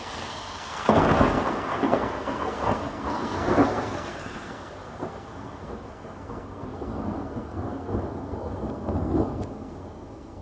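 Thunder after a nearby lightning flash: it breaks suddenly about half a second in, then rolls on in a long rumble with several surges, the last one near the end, slowly dying away.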